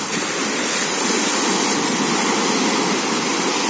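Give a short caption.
Sea surf.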